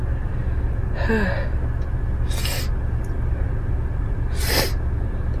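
A woman's sneeze coming on: a short voiced gasp about a second in, then two brief, sharp hissing bursts of breath about two seconds apart, over a steady low hum.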